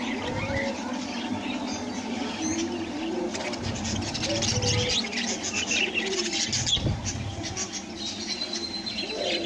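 A flock of budgerigars chattering: a dense, continuous stream of short high chirps and warbles from many birds at once. A few low muffled bumps come through, the sharpest about two thirds of the way in.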